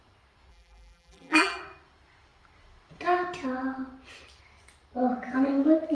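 Three short vocal sounds without clear words, with light clinks of a small metal measuring cup against the mixing bowls.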